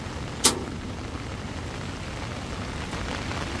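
Steady rain falling, with one sharp knock less than a second in.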